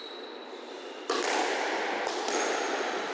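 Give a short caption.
A squash rally: the ball is struck by rackets and hits the court walls again and again, at uneven intervals. Short high squeaks of shoes on the wooden court floor come between the hits.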